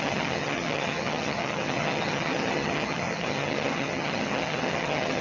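Steady rushing of churning, foaming water in a flooded mining pond.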